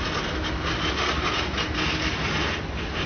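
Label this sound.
train horn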